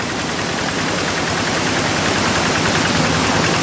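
Kubota RD85 single-cylinder diesel engine of a hand tractor running with rapid, even firing beats, fading in and growing louder over a steady hiss.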